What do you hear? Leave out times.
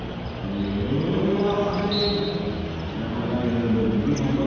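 Indoor football match in a large sports hall: sharp ball kicks and thuds echoing through the hall.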